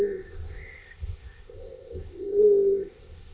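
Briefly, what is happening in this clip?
Black-naped fruit dove calling.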